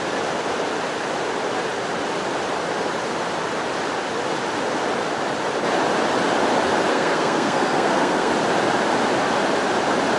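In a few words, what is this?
river rapids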